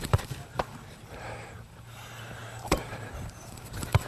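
A football being struck and caught in a goalkeeping drill: two sharp thuds about two and a half seconds apart, with a fainter one soon after the first.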